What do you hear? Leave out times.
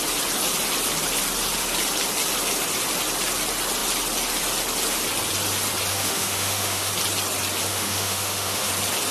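Steady, heavy rain falling, a continuous hiss of rain.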